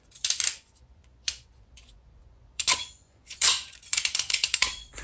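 Ratcheting wire crimper clicking as a butt connector is fitted and crimped onto a power wire: a few separate clicks and handling noises, then a quick run of ratchet clicks about four seconds in.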